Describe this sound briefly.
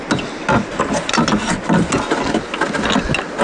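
Small boat being rowed: irregular knocks and clicks of the oars and gear in the boat over a steady wash of water.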